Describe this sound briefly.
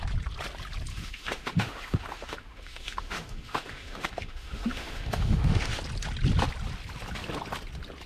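Water sloshing and trickling, with many small splashes and drips as it is stirred by hand fishing.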